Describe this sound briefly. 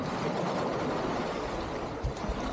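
Small waves washing in on a sandy beach among rocks.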